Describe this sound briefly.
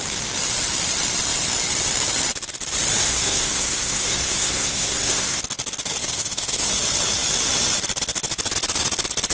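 Rattlesnake shaking its tail rattle: a continuous dry, high buzz.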